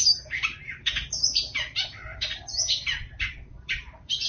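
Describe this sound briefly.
Long-tailed shrike (cendet) singing.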